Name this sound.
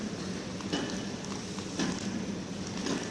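packing machine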